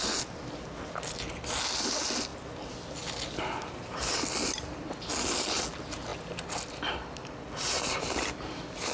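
A person slurping hot pot glass noodles in short noisy slurps every second or two, about six in all.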